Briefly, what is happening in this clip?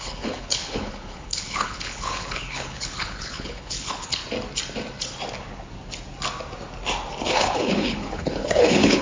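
Close-up chewing of frosty white ice balls.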